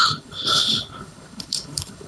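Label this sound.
breathing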